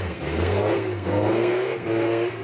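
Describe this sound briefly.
Suzuki Jimny's engine revving hard in repeated bursts, the pitch climbing and falling each time, with short lulls between bursts as it struggles through deep mud.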